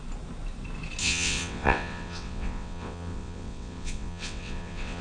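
Spinning reel ratcheting as a hooked fish, a pike, is played on light line.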